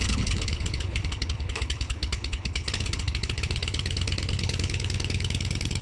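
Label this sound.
motorcycle engine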